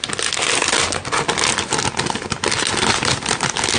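Thin clear plastic bag crinkling in the hands as it is handled, in quick irregular crackles.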